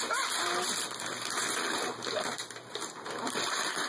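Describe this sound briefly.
Gift wrapping paper tearing and tissue paper rustling as a present is unwrapped, in many short, irregular crackles.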